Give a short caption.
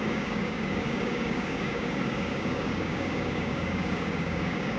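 Hino 260JD truck's diesel engine running under load as the truck crawls through deep mud, a steady drone that grows louder as it comes closer.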